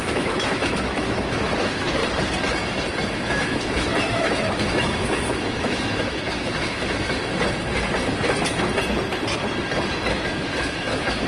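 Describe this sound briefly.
Freight train of tank cars rolling past at steady speed: a loud, steady wheel-on-rail noise with the clatter of the cars.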